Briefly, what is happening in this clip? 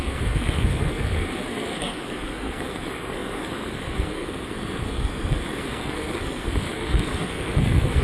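Rushing whitewater of the Soča river around a kayak, with water sloshing against the hull and paddle, and low rumbling surges on the microphone.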